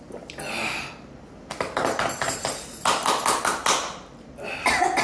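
A woman claps her hands rapidly, about five or six claps a second, in two runs, with wordless voice sounds between the claps as she reacts to the burn of a strong tequila shot. A breathy exhale comes first.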